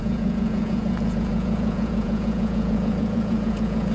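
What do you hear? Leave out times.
Motorized fishing boat's (bangka's) engine running with a steady, unchanging drone, broken by a few momentary dips.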